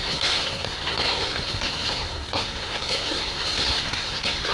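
Water sloshing and splashing as people wade through a waist-deep river, with scattered splashes over a steady hiss of moving water.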